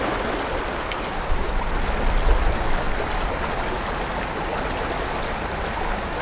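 Small shallow creek flowing, a steady rush of water. A low rumble swells about one and a half seconds in and eases off over the next few seconds.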